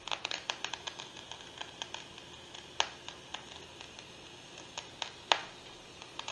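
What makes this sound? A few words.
radio static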